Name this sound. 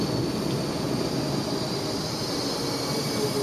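subway train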